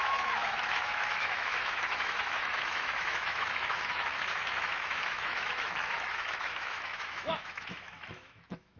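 Studio audience applauding, dying away about seven and a half seconds in, with a few short sharp sounds as it fades.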